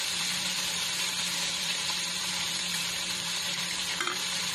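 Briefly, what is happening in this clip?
Sliced green bell pepper and mushrooms sizzling in hot oil in a nonstick wok.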